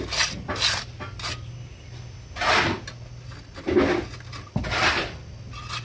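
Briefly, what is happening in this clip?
Steel mason's trowel scraping and tapping on wet concrete, spreading and levelling the fresh mix of a stair step, in many irregular strokes with short pauses.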